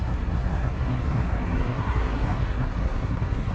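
Motorcycle engine running steadily at low revs, a dense low rumble, as the bike slows to a crawl.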